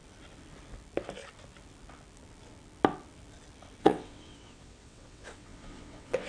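Icing knife tapping against the dishes while spreading cream cheese icing on a cake: four sharp knocks, a second or two apart, over a quiet room.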